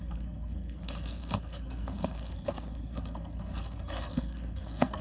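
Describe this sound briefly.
Thin plastic wrap crinkling and tearing as it is pulled off a DVD case, with scattered handling clicks and taps.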